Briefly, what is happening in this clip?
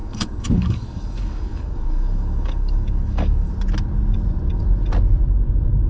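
Car road noise heard from inside the car as it pulls away and picks up speed.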